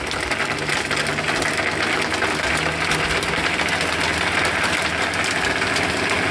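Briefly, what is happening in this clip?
Countertop electric blender blending lemon pieces and water.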